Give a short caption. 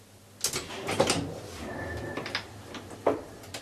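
An old traction elevator car's mechanism and doors.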